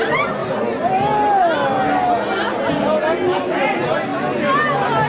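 Several people talking over one another at once, a loud, steady mix of voices with no single speaker standing out.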